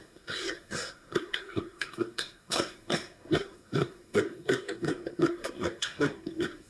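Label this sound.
chewing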